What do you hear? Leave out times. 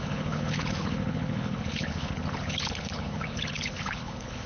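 Water sloshing and trickling in a metal basin as a heap of small shrimp is rinsed and stirred by hand.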